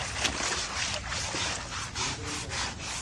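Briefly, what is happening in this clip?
Scrubbing of an elephant's wet skin during its bath.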